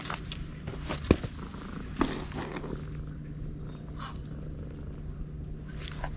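Ginger-and-white tabby cat purring steadily while it is stroked, with a couple of sharp knocks about one and two seconds in.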